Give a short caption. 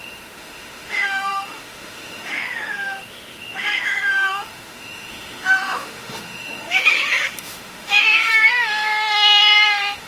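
Tabby cat meowing over and over as it begs for food, about eight meows. The later meows are louder and longer, ending in a long drawn-out meow.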